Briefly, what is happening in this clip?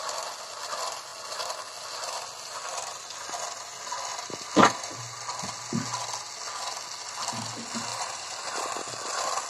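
Small DC motor whirring as it spins the plastic drum of a homemade cardboard mini concrete mixer, with a steady rhythmic rattle.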